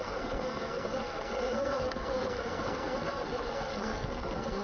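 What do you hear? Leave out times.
Electric dirt bike's motor and drivetrain whining.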